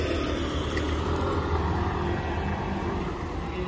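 A vehicle engine running close by, a steady low rumble over street noise, easing off about three seconds in.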